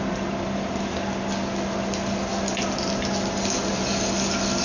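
Butter melting and sizzling faintly in a hot non-stick pan, with small crackles that grow more frequent and a little louder toward the end.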